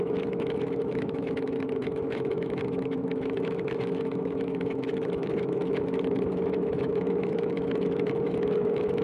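Motorcycle engine running at a steady cruising speed, its drone holding one even pitch, under constant wind rush and the spatter of heavy rain on the microphone.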